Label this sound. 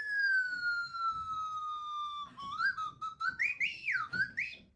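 whistle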